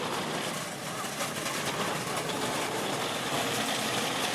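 Steady outdoor ambience: a continuous wash of traffic and crowd noise with faint voices of passers-by.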